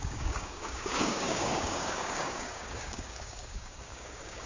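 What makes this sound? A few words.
ocean waves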